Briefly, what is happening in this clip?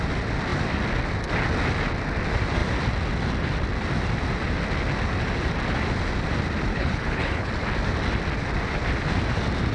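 Steady wind rush over the onboard camera's microphone of a foam RC model plane in flight.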